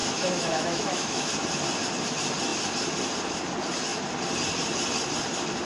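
Steady, even background hiss at a constant level, with a faint murmur of voice about half a second to half a second in.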